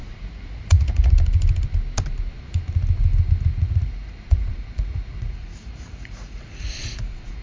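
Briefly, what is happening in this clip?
Typing on a computer keyboard: scattered key clicks.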